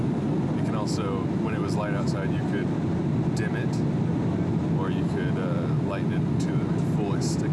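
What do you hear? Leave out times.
Steady cabin noise of a Boeing 787 airliner in cruise, the engines and airflow making an even low roar, with faint voices and a few light ticks over it.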